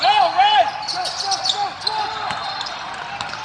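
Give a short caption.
Basketball game sounds in a large sports hall: a ball bouncing on the court and sneakers squeaking in many short rising-and-falling chirps, with players calling out.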